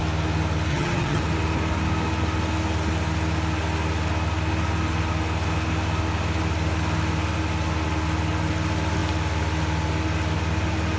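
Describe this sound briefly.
Pontoon boat's engine running steadily under way, a low even drone with a few light knocks.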